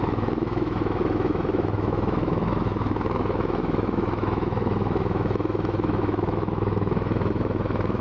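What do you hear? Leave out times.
Steady, loud drone of a V-22 Osprey tiltrotor's rotors and engines as it hovers and flies low over the sea.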